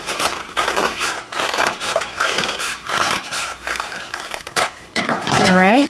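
Scissors snipping through a manila file folder in quick, irregular cuts, with paper rustling as the cut-out circle is handled. A woman's voice rises briefly near the end.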